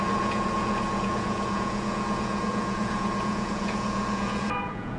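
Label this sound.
coffee machine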